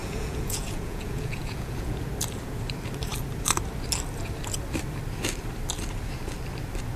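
Close-miked mouth sounds of a person chewing rice and Bombay duck curry, with irregular crisp clicks and crunches. The sharpest crunch, about halfway through, fits a bite into a fresh green chilli.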